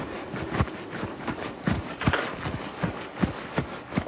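Footsteps of a person running, a quick uneven series of footfalls.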